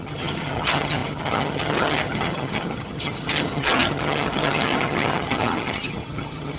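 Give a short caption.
Excavator bucket's steel teeth scraping and grinding through blasted rock, with rock clattering over the machine's low engine rumble. There are several louder scrapes.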